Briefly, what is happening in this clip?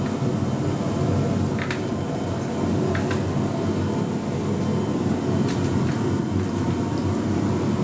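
Repeated hard knocks and some clatter over a steady low rumble.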